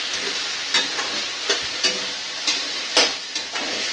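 Spatula stirring bottle gourd and fish head curry in a metal kadai over a steady sizzle of frying, with a sharp scrape against the pan every second or so.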